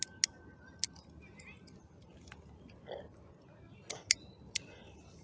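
Small sharp clicks and taps from a hand handling the cardboard model ship and its toy cannons: a few in the first second and a short cluster about four seconds in, over a low steady background rumble.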